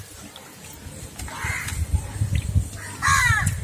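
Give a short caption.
Crows cawing several times, each call falling in pitch.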